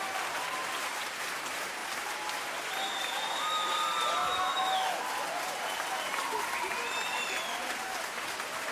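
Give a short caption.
Concert hall audience applauding and cheering, steady clapping with many voices calling out and cheering over it.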